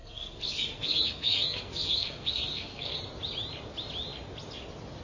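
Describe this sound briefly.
Small birds chirping.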